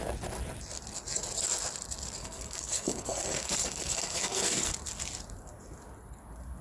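Paper crinkling and rustling as a new sneaker and its paper stuffing are handled and turned over, with many small crackles. It grows louder, peaks just before it stops about five and a half seconds in, and then there is only faint background.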